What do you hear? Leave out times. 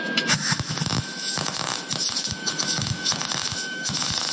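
MIG welder arc on thin sheet metal.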